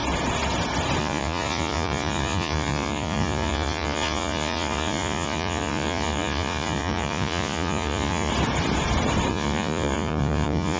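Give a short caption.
Motorboat engine running steadily, an even noise without breaks.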